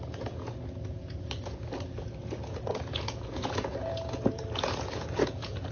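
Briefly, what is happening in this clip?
A hand rummaging in a cardboard box of small chocolate graham crackers, giving irregular crinkling clicks, along with a child chewing them.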